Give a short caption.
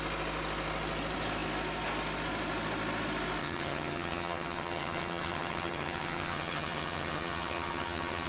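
Heavy diesel engine of earth-moving machinery running steadily, its low note shifting a few times as the load changes.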